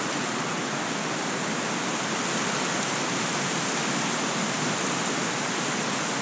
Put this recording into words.
Sound of a windy afternoon in a field of weeds and trees.